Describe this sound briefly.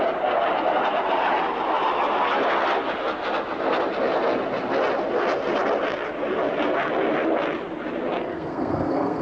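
Jet roar from the US Navy Blue Angels' four F/A-18 Hornets flying past in diamond formation.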